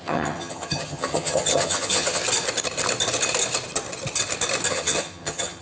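Wire balloon whisk beating thick homemade mayonnaise in a glass bowl: rapid, continuous clinking of the wires against the glass. It stops shortly before the end.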